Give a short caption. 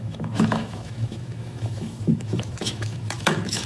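A kitten batting a small plastic dental floss case across carpet and against a baseboard: scattered light knocks and scuffs.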